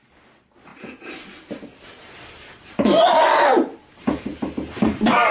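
A man's wordless vocal reactions to the sting of a leg wax strip being ripped off: a loud drawn-out cry about two and a half seconds in, then more vocal sounds near the end.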